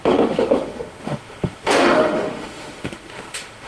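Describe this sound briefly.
Clanks and knocks of metal being handled on a corrugated steel sheet as a stovepipe thimble is set down on it.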